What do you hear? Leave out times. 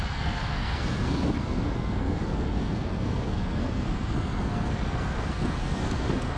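Wind buffeting the microphone of a camera on a moving road bike: a steady, loud rumbling rush, with a faint thin steady whine underneath.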